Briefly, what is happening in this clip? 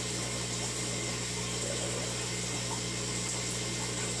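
Aquarium filter pump running with a steady hum and a constant wash of moving water.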